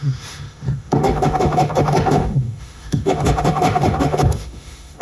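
A large metal coin scratching the latex coating off a paper scratch-off lottery ticket in quick strokes: two bursts of about a second and a half each, with a third starting near the end.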